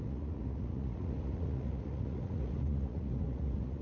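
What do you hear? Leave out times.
Car driving along a road, heard from inside the cabin: a steady low rumble of engine and road noise.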